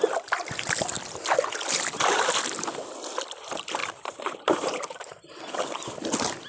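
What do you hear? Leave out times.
Irregular sloshing and splashing of water around a small fishing float, with rustling as a fish is worked out of a nylon gill net.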